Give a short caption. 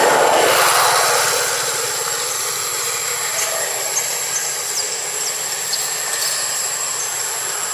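A vehicle passing by.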